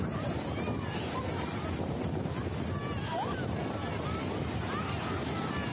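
Sea surf washing and breaking in the shallows, a steady loud rush of water, with wind buffeting the microphone.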